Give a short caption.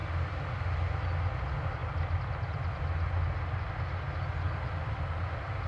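Heavy diesel engines of bulldozers and dump trucks running steadily at earthmoving work.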